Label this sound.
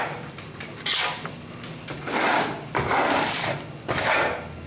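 trowel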